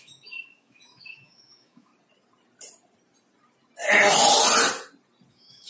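A single loud cough, a harsh burst about a second long a little past the middle, with a few faint clicks before it.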